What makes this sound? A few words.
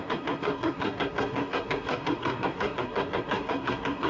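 hydraulic breaker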